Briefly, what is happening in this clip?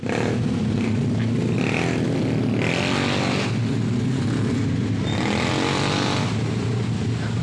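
Congested, slow-moving street traffic: a steady hum of car and motorcycle engines crawling past, with a few vehicles passing louder.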